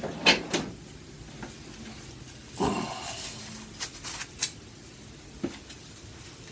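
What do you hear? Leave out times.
Work gloves being pulled on and fitted: handling and rustling of the gloves with a few light knocks and clicks against the bench.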